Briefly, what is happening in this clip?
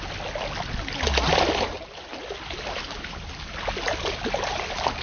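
Small waves lapping and trickling against a shallow, weedy mangrove shoreline, a steady wash of small splashes.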